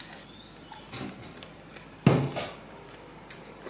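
Eating at a table: noodle slurping and clinks of chopsticks and bowls, with one louder thump about two seconds in and a sharp click shortly before the end.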